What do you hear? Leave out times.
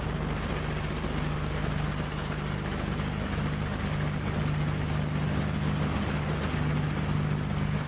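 Twin radial piston engines of a B-25 Mitchell bomber droning steadily in flight, heard from inside the aircraft, with a steady low hum throughout.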